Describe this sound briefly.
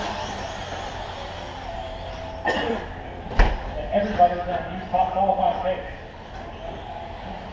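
Indistinct voices of drivers and onlookers over radio-controlled short course trucks running on a dirt track.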